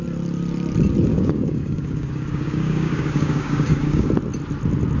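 Heavy diesel engine of a crane running steadily while it lowers a rail locomotive onto the track, with a few sharp knocks scattered through.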